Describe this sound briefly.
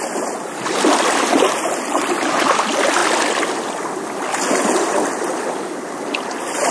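Gentle ocean waves washing and lapping on the shore.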